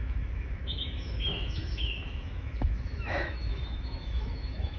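Birds chirping in a video playing through a laptop's speakers: a few short, scattered chirps over a low steady hum. A single short tap a little past halfway.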